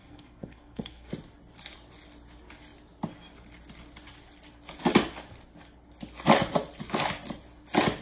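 Chef's knife slicing green onions on a plastic cutting board: crisp cuts and taps of the blade on the board, a few scattered at first, then quicker runs of cuts in the second half.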